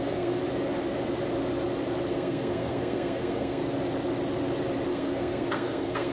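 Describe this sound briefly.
Screwpactor HD shafted screw compactor running under test, its drive giving a loud steady machine hum with several steady tones.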